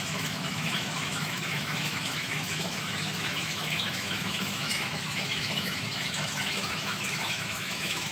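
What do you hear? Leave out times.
Steady rush of moving water in an aquarium.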